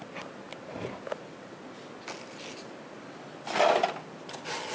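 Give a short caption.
Hands handling things on a tabletop: a few light clicks.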